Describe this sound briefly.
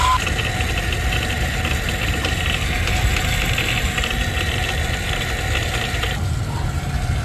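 Water rushing through a water softener's control valve and drain line as it flushes during a regeneration cycle.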